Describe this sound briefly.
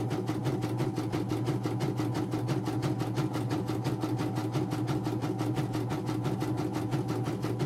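CNY portable computerized embroidery machine stitching a design, its needle running in a fast, even rhythm throughout. This is a test run after servicing the machine for a blank screen and skipping stitches.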